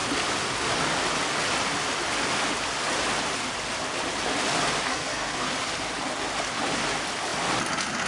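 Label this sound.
water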